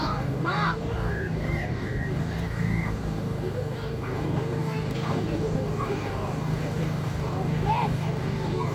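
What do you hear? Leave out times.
Crowd chatter and children's voices over a steady low motor hum that shifts in pitch now and then.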